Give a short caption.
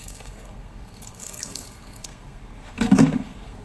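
Water poured from a plastic bottle onto a wax-treated wooden board, splashing and dripping off its edge onto the pavement in short bursts.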